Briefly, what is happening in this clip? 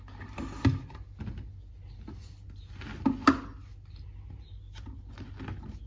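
Silicone Squigz suction-cup toy pieces being handled and pressed together: scattered small clicks.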